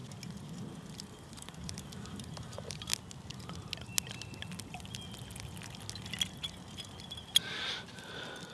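Water poured from a swing-top glass bottle into a well in a heap of flour, with scattered sharp clicks and a louder click just before the end.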